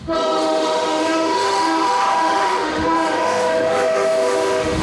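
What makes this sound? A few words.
train horn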